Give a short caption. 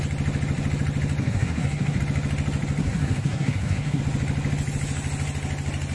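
Sawmill band saw running and cutting lengthwise through a large log: a steady machine hum under the continuous noise of the blade in the wood.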